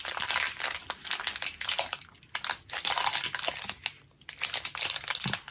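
Plastic bag of M&M's pretzel candies crinkling as it is handled and opened, in bursts with a couple of short pauses.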